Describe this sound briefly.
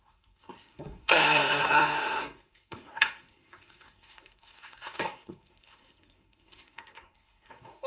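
A young child's high-pitched squeals.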